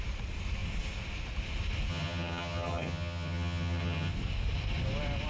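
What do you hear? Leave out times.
Wind buffeting the microphone and water rushing past a kiteboard as it rides across the lake, with a few short wordless voice-like glides.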